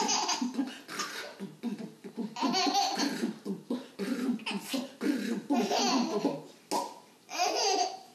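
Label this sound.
baby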